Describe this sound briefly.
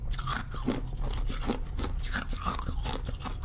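Ice being bitten and chewed close to the microphone: continuous crunching and crackling with no pause.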